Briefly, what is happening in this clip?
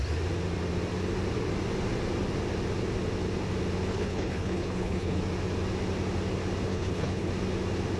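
Toyota Tundra's supercharged V8, fitted with a Magnuson supercharger, on a cold start.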